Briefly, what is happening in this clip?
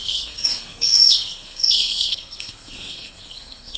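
Baby chickens (chicks) peeping: a steady chorus of high, thin chirps.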